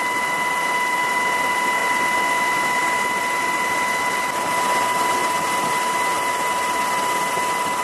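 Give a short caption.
Helicopter turbine and gearbox noise heard on board in flight: a steady rush with a high, even whine that does not change.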